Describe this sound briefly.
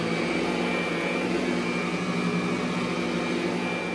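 Montgomery Ward-branded Eureka upright vacuum cleaner: a few clicks.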